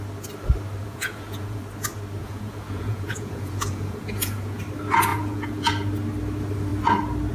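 A serving spoon tapping and scraping against a ceramic baking dish as meat sauce is spooned and spread over lasagne sheets: scattered light ticks, with a few sharper clicks in the second half, over a faint steady hum.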